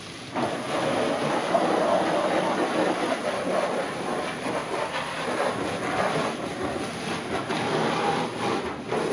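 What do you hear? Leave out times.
Pressure-washer wand shooting a high-pressure jet of water onto a pickup truck's body, windshield and wheels: a continuous hissing spray that swells and eases as the jet moves across different surfaces.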